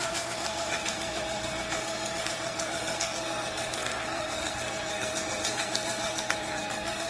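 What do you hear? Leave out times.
Electric arc welding: a steady, unbroken crackle as a continuous bead is run around a steel post, with a steady wavering tone underneath.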